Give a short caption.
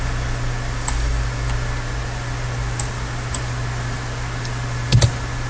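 Computer mouse buttons and scroll wheel clicking now and then, irregularly, while navigating a 3D viewport.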